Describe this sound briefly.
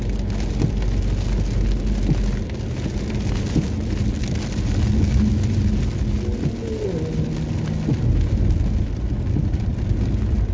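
Rain hitting a moving car's windshield and body, heard inside the cabin as many small ticks of drops over an even hiss of tyres on the wet road and a steady low rumble of the car.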